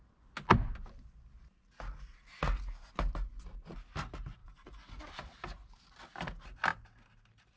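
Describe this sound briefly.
Plastic clicks, knocks and rustling from a 1988 Nissan D21's instrument cluster and its wiring-harness connectors being handled and worked loose by a gloved hand. The knocks come irregularly.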